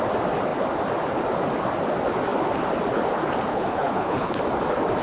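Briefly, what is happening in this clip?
Shallow, rocky mountain creek flowing, a steady even rush of water.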